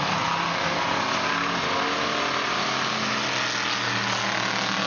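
Pure stock race cars' engines running hard together, a steady mixed engine noise. One car grows louder as it passes close about four seconds in.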